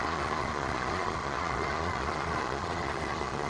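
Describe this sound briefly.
Train passing on the nearby electrified railway line.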